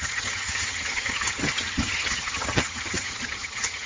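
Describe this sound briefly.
Marinated chicken pieces shallow-frying in hot oil in a nonstick pan: a steady sizzle with scattered pops and clicks, as the pieces are turned with a metal spoon to fry the other side.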